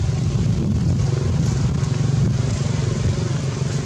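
Steady low rumble of a running engine, such as a motor vehicle.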